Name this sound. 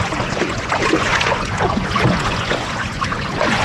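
kayak paddle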